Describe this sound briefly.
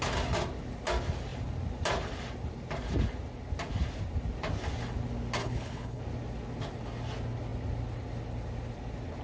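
Wire grill brush with a metal scraper scraping and knocking loose charred debris off a metal grease drip pan.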